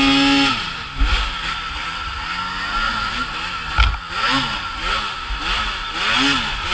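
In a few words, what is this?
snowmobile engine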